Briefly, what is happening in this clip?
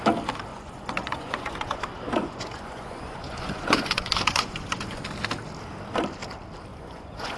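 Racing shell being rowed.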